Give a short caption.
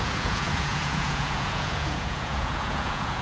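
Steady city traffic on a wet, slushy road: a continuous hiss of tyres with a low engine hum from passing cars.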